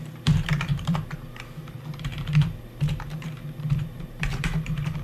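Typing on a computer keyboard: irregular key clicks as code is entered.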